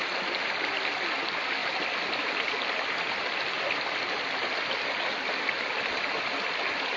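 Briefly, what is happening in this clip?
Shallow rocky stream rushing and splashing over small cascades between boulders.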